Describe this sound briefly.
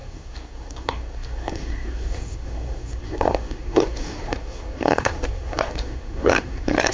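Close-miked crunching and chewing of white chalk sticks: a stream of sharp, crisp crunches as pieces are bitten off and ground between the teeth.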